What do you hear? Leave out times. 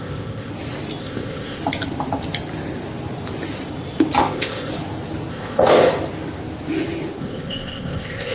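A few scattered clinks of a metal spatula against a frying pan.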